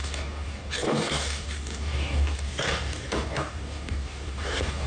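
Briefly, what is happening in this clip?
Gloved hand brushing and scraping the thick frost lining a freezer.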